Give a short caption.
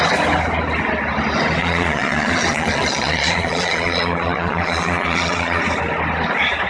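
Heavy truck engine running steadily as the truck drives across broken river ice.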